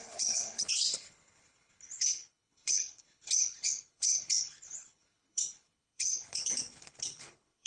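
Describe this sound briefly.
Small pet parrots, lovebirds and cockatiels, giving short shrill chirps over and over.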